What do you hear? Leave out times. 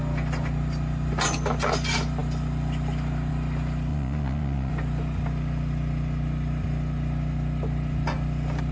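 An engine running steadily.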